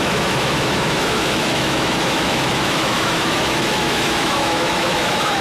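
Go-kart engines running as karts circle the track: a steady, noisy drone with faint engine tones that shift slightly in pitch.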